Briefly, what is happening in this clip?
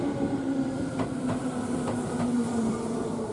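Tobu commuter electric train running into the station past the camera.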